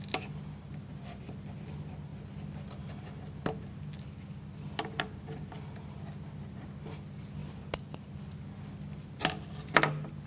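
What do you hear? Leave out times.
Wooden toothpicks being snipped off with a small cutter, and small plywood model parts being handled on a cutting mat: scattered sharp clicks and snips.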